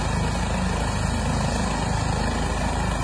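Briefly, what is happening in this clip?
Eurocopter EC135 air-ambulance helicopter's turbines and rotor running on the ground.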